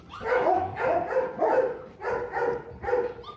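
Dog barking repeatedly, short barks in quick succession, about two a second.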